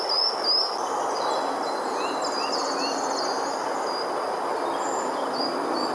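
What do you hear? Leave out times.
Small songbirds chirping and trilling over a steady background hiss and rumble.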